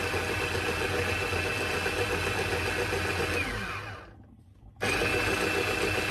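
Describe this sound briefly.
Small electric grinder (molinito) running, grinding soaked chiles with a little of their broth into a thick paste; its motor gives a steady high whine.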